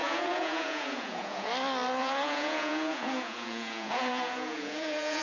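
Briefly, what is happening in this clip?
Racing car engine revving hard through a cone slalom, its pitch climbing and dropping back over and over as the car accelerates and slows between the cones.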